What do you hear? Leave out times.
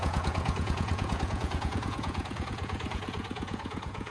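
Single-cylinder diesel engine of a three-wheeled công nông farm truck chugging under load as it hauls a bed of sand over soft, muddy ground. Its rapid, even beat swells and eases a couple of times.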